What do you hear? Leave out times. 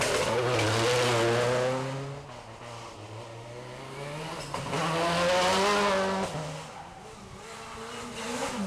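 Rally cars passing at speed on a tarmac stage, engines revving high and dropping back at each gear change. The engine note swells and fades several times as the cars go by.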